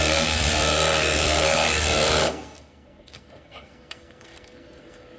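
Milwaukee M12 12-volt cordless impact driver hammering at its highest setting as it turns a scissor jack's screw under the load of lifting a car. It stops about two seconds in, leaving a few light clicks.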